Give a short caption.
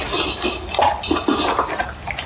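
A large dog crunching dry kibble from a stainless steel bowl: irregular chewing crunches with a few sharper clinks against the metal bowl.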